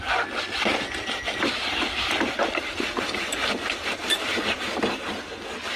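Scattered light clicks, knocks and rustles of hands working around a car's dashboard and driver's footwell during interior cleaning.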